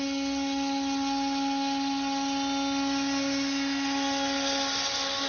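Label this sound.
CNC router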